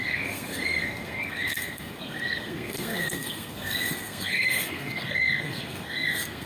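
Newly hatched chicks peeping faintly, a steady run of short rising-and-falling peeps about two a second, with a few light clicks from the egg and nest being handled.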